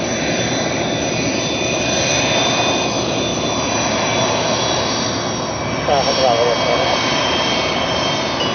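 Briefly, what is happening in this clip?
Fixed-wing aircraft engines running steadily, a continuous rushing noise with several steady high whining tones on top.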